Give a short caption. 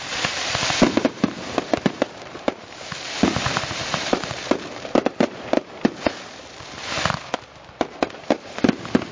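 Fireworks finale.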